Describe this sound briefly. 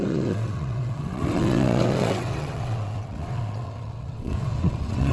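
Hand-built quad bike's engine revved hard again and again as it is ridden.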